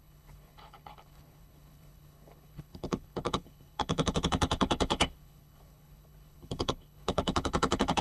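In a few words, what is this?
impacts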